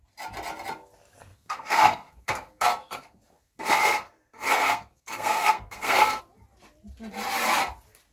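Repeated rasping, scraping strokes by hand, about one a second and somewhat uneven in spacing.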